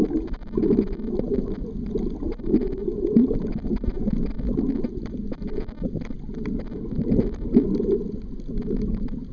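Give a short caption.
Steady, muffled underwater rumble of moving water, heard through a camera's waterproof housing, with nearly all of the sound low in pitch.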